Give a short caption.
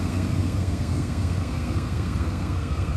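Diesel multiple-unit express train pulling away, its underfloor diesel engines running with a loud, low hum.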